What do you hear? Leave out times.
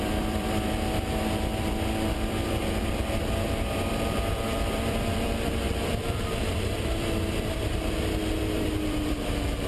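BMW E36 M3's straight-six engine at high revs inside the car's cabin, pulling steadily with its pitch slowly rising.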